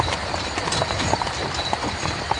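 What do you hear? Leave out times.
Horse hooves clip-clopping in irregular strikes over a steady rumble of a horse-drawn carriage's wheels.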